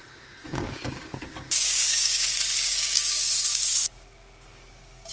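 A sharp click, then hot oil sizzling in a frying pan. The sizzle cuts off suddenly about four seconds in and starts again near the end.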